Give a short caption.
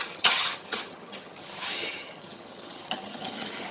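Contact paper crinkling and rustling as it is handled, with an X-Acto knife scraping and slicing through the paper along the edge of a foam wing, in a series of short crackles and scrapes.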